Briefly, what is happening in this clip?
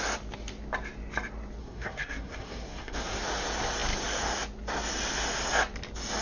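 Gravity-feed airbrush spraying paint onto plastic model parts in short, repeated bursts of hiss.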